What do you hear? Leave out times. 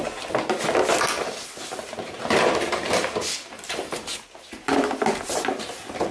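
Cardboard toy boxes and their plastic packaging being handled and opened, with irregular scrapes and knocks.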